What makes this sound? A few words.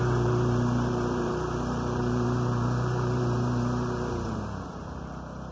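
riding mower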